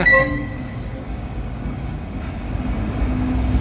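Distant diesel locomotive rumbling steadily as it approaches the station. A brief high toot sounds just after the start and is the loudest thing heard.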